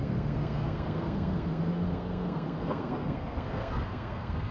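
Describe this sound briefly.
Street traffic on a wet road.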